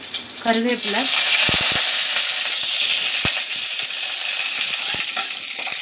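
Curry leaves dropped into hot groundnut oil already frying mustard seeds, urad dal and dried red chillies. They set off a loud sizzle about one and a half seconds in, which carries on steadily as the tempering fries. A metal ladle clicks against the pan a few times.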